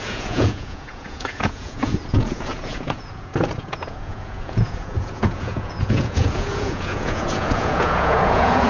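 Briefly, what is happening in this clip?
Luggage being handled and shifted in a car boot.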